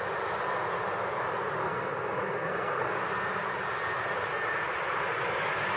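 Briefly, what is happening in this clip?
McDonnell Douglas MD-11's three jet engines at approach power as the airliner flies low overhead on final approach.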